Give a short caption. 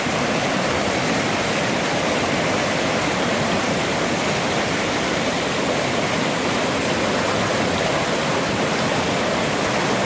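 The Cinqueta, a Pyrenean mountain river swollen with snowmelt, rushing over rocks and rapids. The white water makes a loud, steady rush.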